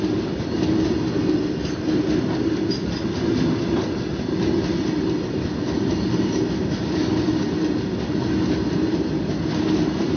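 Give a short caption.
Long freight train of wagons rolling past behind twin WAG-9 electric locomotives: a steady, loud rumble of wheels on rail with scattered clicks over the rail joints.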